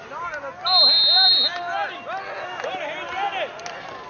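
A referee's whistle blows once, a steady shrill note lasting just under a second, about a second in. Many voices of spectators and players shout and call over one another around it.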